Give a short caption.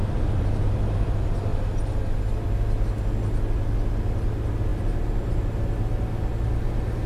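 Scania R410 truck's 13-litre inline-six diesel running steadily under way, a deep, even drone with road noise over it.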